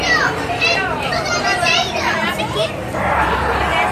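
Young children's high voices calling and chattering over a background of crowd noise, the sound of children playing. Near the end, a broad rushing noise with a low rumble rises under the voices.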